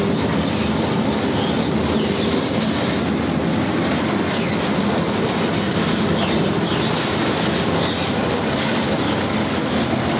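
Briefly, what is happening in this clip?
Processing-mill machinery running: a loud, steady mechanical din with continuous rapid rattling and clatter over a low hum.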